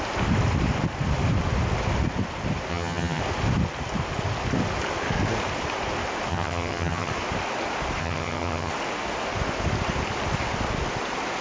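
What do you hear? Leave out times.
Small, shallow woodland creek babbling steadily as it flows over a log and stones.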